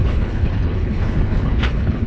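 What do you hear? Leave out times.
Steady low rumble of a car driving, heard from inside the cabin.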